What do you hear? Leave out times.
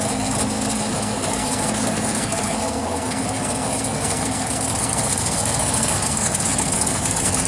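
Classic Chevrolet muscle cars' engines running at low speed as they roll past one after another: first a 1966 Chevy II Nova.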